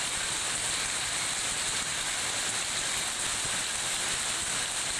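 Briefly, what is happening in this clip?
Many powerlooms running at once in a weaving shed: a loud, steady mechanical din with a strong high hiss.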